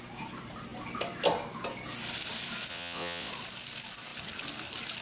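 Hot oil in an electric deep fryer suddenly breaking into loud, steady sizzling and bubbling about two seconds in, as a basket of breaded macaroni-and-cheese balls goes into it. A few light clicks come first.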